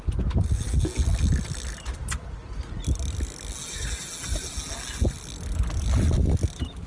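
A conventional fishing reel being cranked to bring in a hooked fish that is fighting on a bent rod: a steady, high mechanical whir from the reel, with irregular low thumps beneath it.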